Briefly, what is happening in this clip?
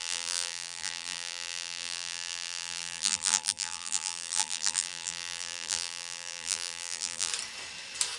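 K'nex ball machine running: plastic gears and the ball lift clicking and rattling.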